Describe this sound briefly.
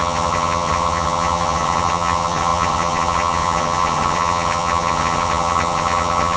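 Small portable air compressor running steadily, inflating a large balloon through its hose.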